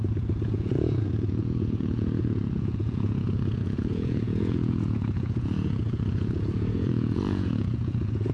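Small single-cylinder four-stroke pit bike engine running under way on a rough dirt trail, its revs rising and falling every second or two with the throttle. A light clatter from the bike comes with it.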